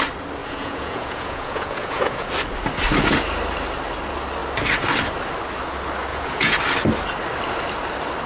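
Sawdust being sprinkled into a glue-coated felt hat and poured off into a plastic bucket: several brief soft rustles and hand-handling sounds over a steady background hiss.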